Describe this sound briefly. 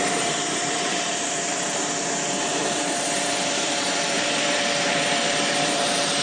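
Jet aircraft engines running loudly at close range: a steady roar with a high whine over it. After a cut the roar deepens and its tones slowly fall.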